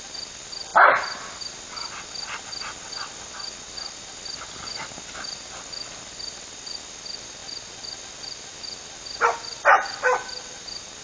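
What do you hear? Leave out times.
Dogs barking in short groups of one to four barks.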